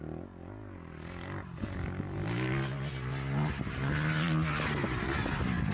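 Dirt bike engine revving hard, growing louder as the bike comes closer and loudest about three and a half to four and a half seconds in as it climbs a sandy bank.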